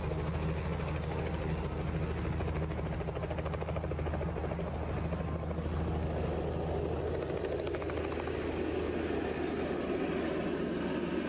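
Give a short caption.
Small two-bladed helicopter running close by, a steady low engine drone with fast rotor chop.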